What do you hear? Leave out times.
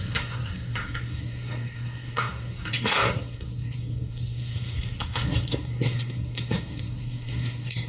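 Metal hand tools, Allen keys, clinking and rattling as they are picked through and used on the motorcycle, with scattered sharp clicks and knocks.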